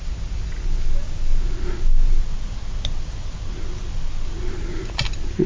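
Low steady hum with faint handling sounds at a fly-tying vise; one light click about halfway through and two sharper clicks near the end, as tools are picked up.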